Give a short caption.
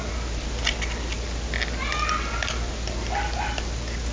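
Small lipstick packaging being opened by hand, with sharp clicks and handling noise.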